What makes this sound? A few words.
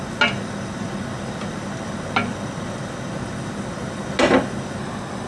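pot and lid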